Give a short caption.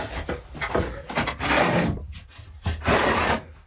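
Wooden sliding cabinet door scraping in its track as it is slid by hand: a few rasping strokes.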